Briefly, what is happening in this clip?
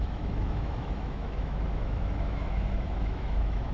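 Heavy diesel earthmoving machinery running steadily, a deep continuous rumble.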